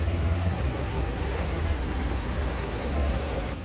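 A creek rushing over rocks: a steady rush of water that cuts off suddenly near the end.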